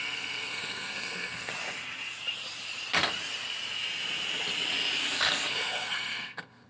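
Air rushing out of the inflated balloon through a toy balloon car's nozzle: a steady hiss with a high whine in it, stopping abruptly as the balloon empties about six and a half seconds in. A single sharp click about three seconds in.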